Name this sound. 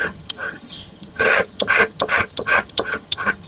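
scratch-off ticket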